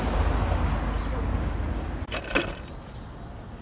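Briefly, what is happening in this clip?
Great spotted woodpecker pecking at a wire-mesh peanut feeder.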